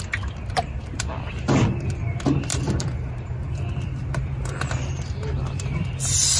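A few faint clicks and taps, then about six seconds in a loud sizzle starts suddenly as a blackening-seasoned white bass fillet is laid onto the hot buttered and oiled cast iron griddle.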